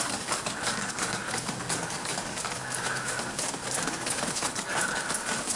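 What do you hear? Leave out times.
Massage percussion (tapotement): a line of people striking with their hands on the shoulders of the person in front, making a fast, steady patter of many light slaps on cloth-covered shoulders.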